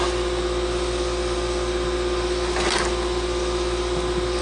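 Steady electrical hum of a running appliance, with one light tap about three seconds in.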